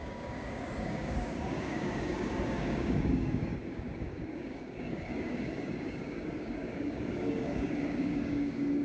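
Regional train of a red electric locomotive and double-deck coaches passing close by on the platform track. The rumble builds to its loudest as the locomotive goes by, about three seconds in, then the coaches keep rolling past with a steady low hum.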